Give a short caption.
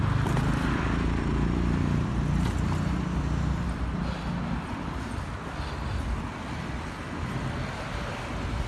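Road traffic noise: a steady low hum of car engines.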